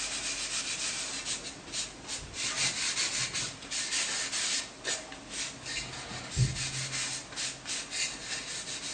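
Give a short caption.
A cloth rubbing a beeswax and coconut oil wood finish into a wooden utensil holder.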